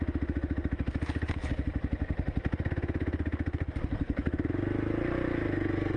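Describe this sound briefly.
Kawasaki KLR650's single-cylinder four-stroke engine running steadily as the bike is ridden at trail pace.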